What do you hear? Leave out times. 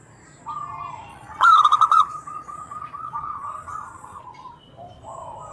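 Zebra doves (perkutut) cooing one after another, several birds calling against each other.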